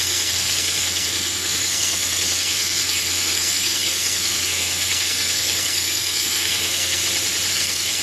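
Belt grinder running while a small piece of 10-gauge brass plate is held against the abrasive belt and its edges are ground even. It makes a steady, loud grinding hiss over the motor's low hum.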